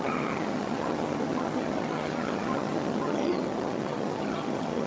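Steady wind and water noise with several brief bird calls scattered through it.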